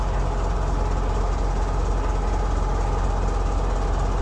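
Diesel tractor engine idling steadily, with a fast even beat.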